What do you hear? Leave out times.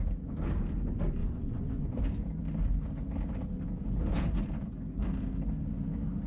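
LiuGong hydraulic excavator engine running under working load, heard inside the cab as a deep rumble with frequent sharp knocks and cracks.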